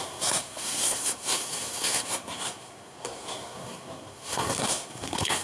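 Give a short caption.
Handling noise.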